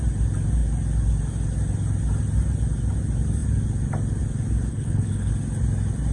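2400 W power inverter running with its case open, giving a steady low hum.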